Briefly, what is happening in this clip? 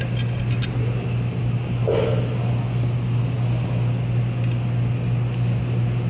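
A steady low hum, like a fan or machine running, with a few faint light ticks as a small hex key works the cross pin into the piston rifle's gas block.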